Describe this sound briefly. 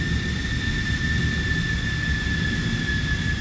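Airliner jet engines heard from inside the cabin.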